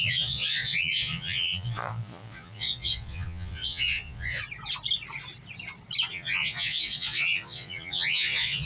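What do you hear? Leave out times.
Budgerigars chirping and chattering in a continuous stream of rapid high chirps and warbles.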